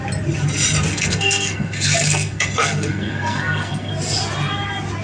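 Metal kitchen utensils and dishes clinking and knocking a few separate times, the loudest a sharp clink a little before three seconds in, as whole spices are put into an aluminium pressure cooker of dal. A steady low hum runs underneath.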